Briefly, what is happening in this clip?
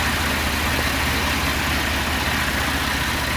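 A steady low engine rumble, like a motor vehicle idling, running through with little change, with a few faint clicks.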